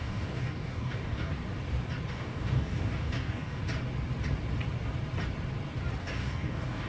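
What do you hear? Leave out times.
Bedding rustling in short, soft strokes as a person shifts and settles under a quilted comforter, over a steady low hum.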